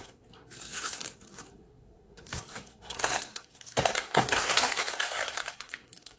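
Clear plastic bag crinkling as it is handled and opened to get out an action-camera mount bracket, in two stretches with a short pause about one and a half seconds in.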